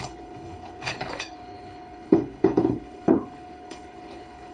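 Metal clinks and knocks from handling tools and parts at a mini lathe: a few light clinks in the first second and a half, then four heavier knocks between about two and a half and three and a half seconds in. A steady faint tone runs underneath.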